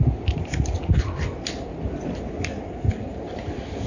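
A kitten chewing cheese: small wet clicks and smacks, thickest in the first two seconds, with a few low thumps near the start and about a second in.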